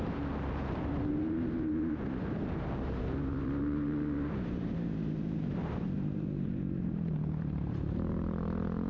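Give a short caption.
Dirt bike engine heard from the bike itself, revving up and falling back again and again as the rider throttles and shifts along a dirt track, with wind noise on the microphone.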